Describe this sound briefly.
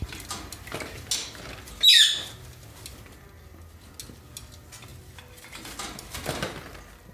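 Hawk-headed parrot bathing in a plastic water bowl: splashing and flapping of wet wings in the water, in several short bursts.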